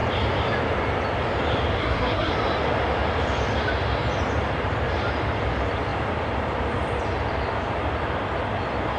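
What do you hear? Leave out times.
Long intermodal freight train, its wagons loaded with containers and trailers, rolling past at a steady speed: a continuous, even rumble of wheels on rail.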